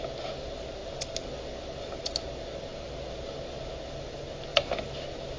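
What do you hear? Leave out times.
Scattered clicks from a computer mouse and keyboard, single or a few in quick succession, over a faint steady room hum.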